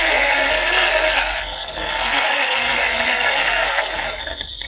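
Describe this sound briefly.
MN-series scale RC crawler's electric motor and gearbox whirring as it drives through muddy ruts.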